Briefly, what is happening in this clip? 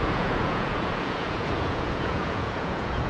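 Baltic Sea surf washing steadily on a sandy beach, mixed with wind buffeting the microphone.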